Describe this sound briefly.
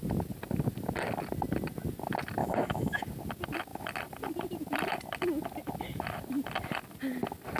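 Rubbing and knocking of a phone microphone pressed against skin and clothing as the wearer moves, irregular sharp knocks over a low rumble, with indistinct voices.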